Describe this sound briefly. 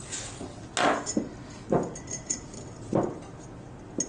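Coiled craft wire jingling and clinking as it is handled and bent around a glass mason jar.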